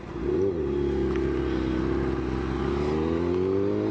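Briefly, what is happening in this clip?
Kawasaki ZX-10R's inline-four engine heard from the rider's seat.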